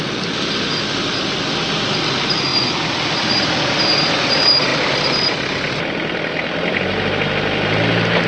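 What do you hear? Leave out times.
Jeep Cherokee XJ driving over rough forest ground, its engine running under a dense, steady rushing noise.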